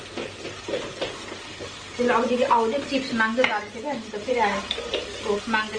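Food frying in a pan on the stove while a spatula stirs and scrapes through it. From about one and a half seconds in, a voice sounds over the frying.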